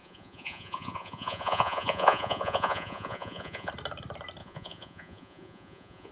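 Black coffee poured from a drink can into a glass tumbler: a fast, gurgling splash that builds over the first couple of seconds, then thins to a trickle and stops about five seconds in.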